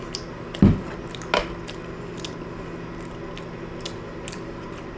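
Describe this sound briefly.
Close-up chewing of a mouthful of soft chicken pot pie, with small clicks of a metal fork against a bowl.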